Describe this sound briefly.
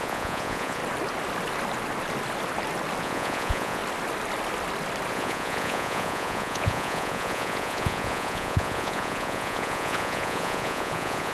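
Steady rushing of river rapids: a field recording of the Rappahannock River's rapids laid under the pictures as a backing track. A few faint low thumps come through it.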